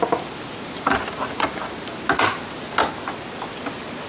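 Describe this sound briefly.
Irregular clicks and taps of plastic and small metal parts as hands and a small screwdriver work on a Sony Vaio F series laptop's opened chassis at the hinge and speaker strip.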